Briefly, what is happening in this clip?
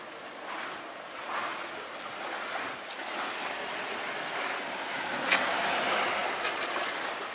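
Sea waves washing onto a sandy beach below.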